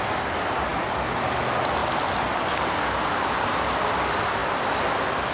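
Steady road traffic noise from the busy city streets below, an even wash of passing cars with no distinct events.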